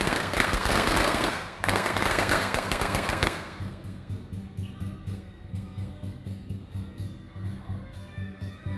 集應廟停車場, Wenshan District, Taipei City - SoundMap20121128-2
November 2012